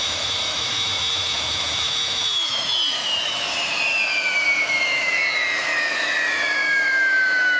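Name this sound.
jet engine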